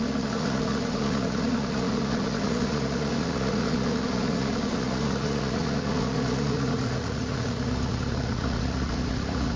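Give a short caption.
Renault Mégane IV RS's 1.8-litre turbo four-cylinder cold-starting on its stock exhaust: a brief crank.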